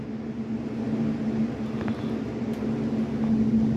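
A steady low mechanical hum, with a faint tick about two seconds in.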